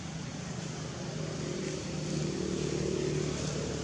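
A motor vehicle engine running steadily, growing louder about two seconds in and easing off near the end.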